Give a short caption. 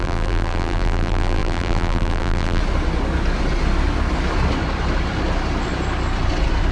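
Jeep Gladiator driving along an off-road trail: a steady low rumble of engine and tyres that slowly grows louder.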